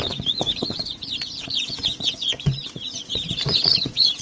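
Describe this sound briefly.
A brood of day-old domestic chicks peeping all together, a dense, unbroken chorus of short high chirps, with scattered soft knocks and taps underneath.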